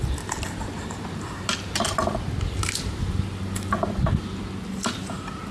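Kitchen knife cutting into raw sturgeon on a wooden chopping board: a scattering of short scrapes and clicks, the sharpest about one and a half, two and a half and four and a half seconds in.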